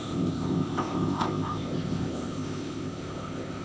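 A motor vehicle engine running steadily close by in street ambience, with a few light clicks and a short word from a voice.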